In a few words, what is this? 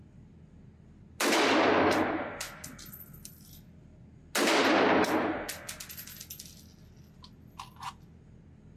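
rifle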